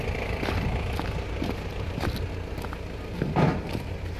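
Footsteps on loose river stones and gravel, about two a second, over a steady low rumble, with one louder knock about three and a half seconds in as the walker reaches the asphalt drums.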